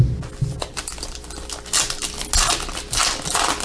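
Foil trading-card pack wrappers crinkling and tearing as they are opened by hand, in crackly bursts about two and three seconds in with a sharp snap between them. Dull low bumps from handling come first.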